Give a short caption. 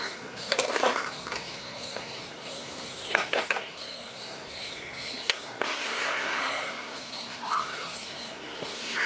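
Birds chirping, with a few sharp knocks and scrapes of a spatula against the frying pan as the poha pulao is stirred.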